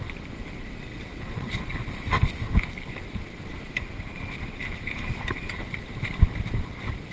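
Mountain bike ridden over a bumpy grass trail: a low rumble of tyres and wind on the microphone, with scattered light clicks and a few dull thumps as the bike goes over bumps.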